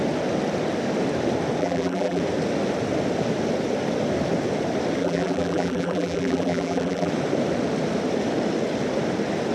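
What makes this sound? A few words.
stream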